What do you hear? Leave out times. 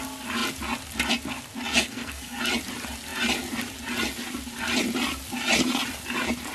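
Food sizzling as it is stir-fried in a pan.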